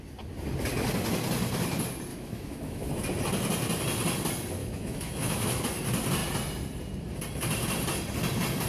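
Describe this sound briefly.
Freight cars rolling over a railroad diamond crossing, the wheels pounding the crossing in a loud, continuous clatter.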